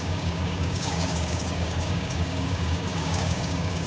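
Hot oil sizzling and bubbling steadily around chhana (fresh cheese) koftas deep-frying in a stainless steel kadai, with a low steady hum underneath.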